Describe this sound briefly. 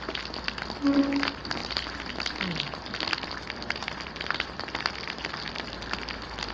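Rain falling: a steady hiss with many irregular sharp ticks of drops striking close by.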